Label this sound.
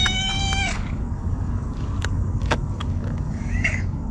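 cat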